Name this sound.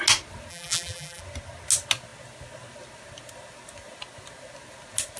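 phone parts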